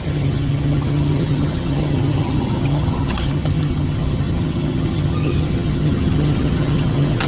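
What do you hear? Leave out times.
Outdoor ambience with a steady low rumble, scattered faint clicks and a few faint high chirps while a monkey takes and eats peanuts from a hand.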